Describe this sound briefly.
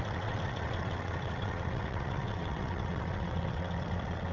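Caterpillar C-15 inline-six diesel of a 2006 Peterbilt 379 truck tractor idling steadily, slowly getting a little quieter.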